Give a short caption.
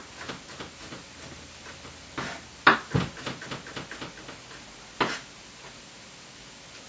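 Kitchen prep at a counter: irregular clicks and knocks of utensils on the work surface, some in quick runs, with a few louder knocks.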